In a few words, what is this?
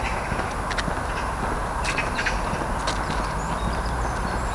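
footsteps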